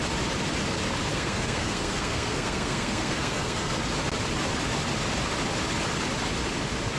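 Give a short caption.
Small waterfall and stream rushing over boulders: a steady, even rush of water.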